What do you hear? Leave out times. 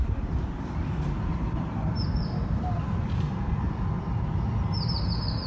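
A bird singing outdoors.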